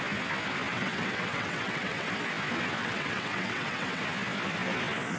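Railway ballast regulating machine working under load: a steady, loud, even noise of its engine running and its plough moving track ballast.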